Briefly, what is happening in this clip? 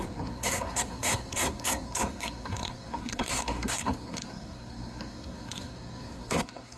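Metal tools and parts being handled during work on a car engine.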